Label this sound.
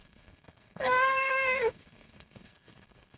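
cat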